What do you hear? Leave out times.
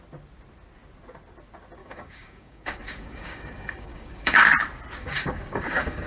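A few faint ticks of a pen marking the plastic housing of a Tacx Flux smart trainer.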